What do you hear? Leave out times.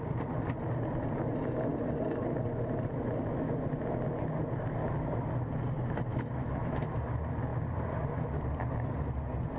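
Zierer Tivoli family coaster train running along its steel track: a steady rumble of wheels and rattling cars with scattered clicks and knocks, mixed with wind on the microphone.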